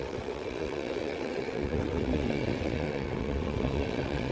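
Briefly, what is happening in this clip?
Electric locomotive-hauled passenger train of Intercity Notte coaches passing close by on the platform track.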